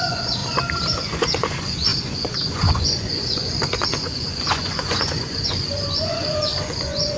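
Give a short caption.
Insects trilling steadily in a high, rapidly pulsing chorus, with birds calling a few times.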